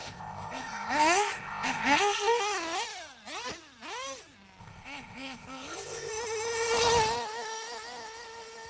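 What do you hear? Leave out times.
Mugen MBX7R 1/8-scale buggy's Picco P3R nitro engine revving up and down over and over as the buggy is driven through the corners.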